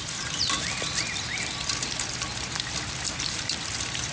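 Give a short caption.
Water pouring from a gutter downspout into a 3D-printed PLA splash boat and trickling out through its bow portholes onto stones: a steady pouring hiss with frequent small sharp splashes and drips.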